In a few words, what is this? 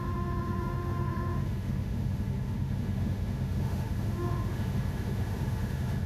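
ship horn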